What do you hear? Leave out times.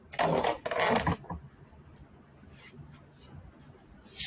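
A few brief rustles and knocks.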